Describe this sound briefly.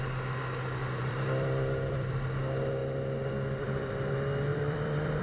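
Sport motorcycle engine running under way.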